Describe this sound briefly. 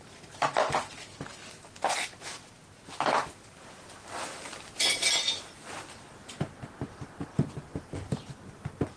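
Moulding sand being scooped with a plastic scoop into a wooden casting flask and packed down: irregular scrapes, taps and knocks of the scoop against the wooden frame and the sand.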